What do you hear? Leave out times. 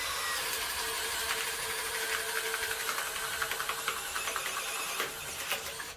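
Skil PWRCore 20V brushless cordless drill boring a 36 mm spade bit into a pine beam: steady motor whine under load with the crackle of wood being cut.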